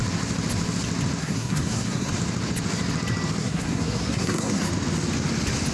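Single-cylinder engine of a Yamaha Scorpio-based cafe racer running steadily through its custom handmade exhaust.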